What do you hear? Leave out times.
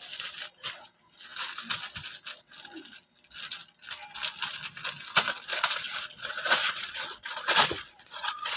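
Clear plastic garment bag crinkling and rustling in irregular bursts as it is pulled open by hand to unwrap a T-shirt.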